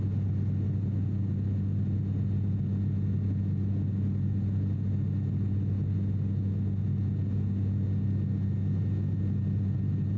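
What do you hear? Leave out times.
Steady drone of an ATR 42-600's Pratt & Whitney PW127M turboprop engines and propellers in flight, heard inside the passenger cabin. A strong, even low hum from the propeller blades sits over the rush of engine and airflow noise, unchanging throughout.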